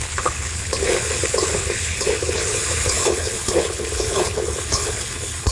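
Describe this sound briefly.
Spiced paste and crab pieces sizzling in oil in a large metal kadai, with a metal spatula stirring and scraping against the pan.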